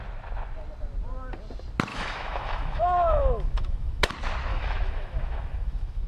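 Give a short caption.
Shotguns firing at clay targets in a trap shoot.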